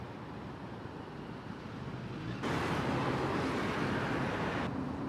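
Steady outdoor urban background noise with a low traffic rumble. It jumps abruptly louder and brighter about two and a half seconds in, then drops back about two seconds later.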